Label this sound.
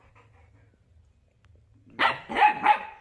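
dog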